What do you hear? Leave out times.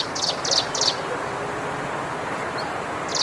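Striped prinia (Swinhoe's prinia) singing.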